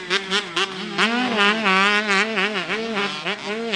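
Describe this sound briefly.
Two motocross bikes, a 125 and a small youth bike, revving hard with the throttle opened and chopped again and again, their pitch rising and falling quickly over the jumps.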